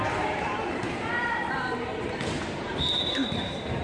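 Background chatter from spectators, a couple of knocks of a ball bouncing on the hardwood gym floor, then a single short referee's whistle blast about three seconds in, the signal to serve.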